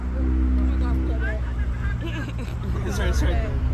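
Busy street traffic running past with a steady low rumble and a passing vehicle's hum in the first second or so, while voices speak indistinctly over it.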